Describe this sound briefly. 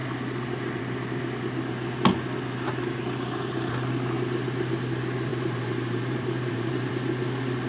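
Small 5-volt DC motor from an old CD drive running steadily as it spins a belt-driven pulley: a steady whirring hum.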